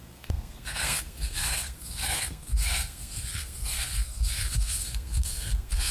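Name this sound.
spatula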